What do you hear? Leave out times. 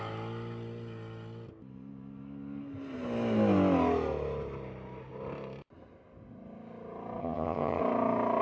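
Ford Mustang Shelby GT350R's 5.2-litre V8 at full throttle on a track, revving up and down through the gears.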